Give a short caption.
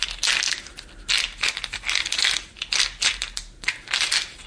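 Small objects rattling and tumbling inside a plastic bottle, in irregular bursts of clatter and sharp clicks with short gaps between.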